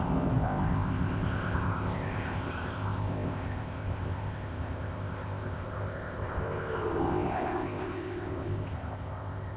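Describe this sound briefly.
Road traffic noise.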